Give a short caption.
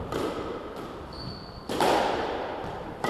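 Squash rally.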